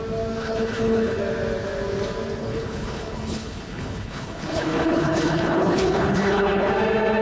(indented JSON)
{
  "date": "2010-09-11 19:30:00",
  "description": "Chanting in the Église Saint-Gervais-Saint-Protais, Paris. Binaural recording.",
  "latitude": "48.86",
  "longitude": "2.35",
  "altitude": "39",
  "timezone": "Europe/Paris"
}